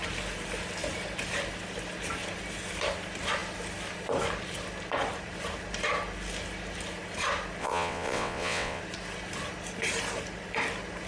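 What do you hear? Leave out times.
Wooden spatula stirring and tossing vegetables in a stone-coated wok, with irregular knocks of the spatula against the pan over a soft frying sizzle.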